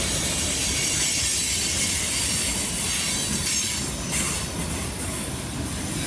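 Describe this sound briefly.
Freight train of autorack cars rolling past on a curve: a steady loud rumble and clatter of steel wheels on rail, with high flange squeals coming and going as the wheels grind against the rail through the curve.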